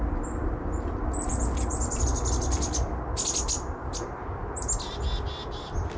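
Small songbirds chirping around the feeders: high, thin chirps with quick twittering runs, one about one and a half seconds in and another about five seconds in, over a steady low rumble.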